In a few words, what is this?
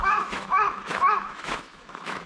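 footsteps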